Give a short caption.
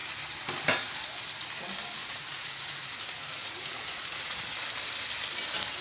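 Chicken pieces and chopped onions sizzling in oil in a frying pan, the sizzle growing gradually louder.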